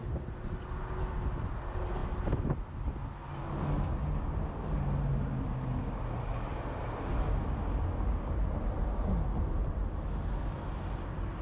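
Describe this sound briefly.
Ford Mustang convertible driving with the top down: steady engine and road noise with wind rushing past.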